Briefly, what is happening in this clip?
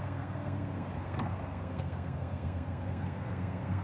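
Komatsu PC228USLC hydraulic excavator's diesel engine running steadily under load while it works.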